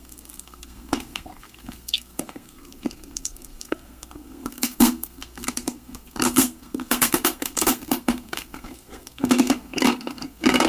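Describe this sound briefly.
Close-miked chewing of spicy marinated raw crab (yangnyeom-gejang), the shell cracking between the teeth in sharp, irregular crunches.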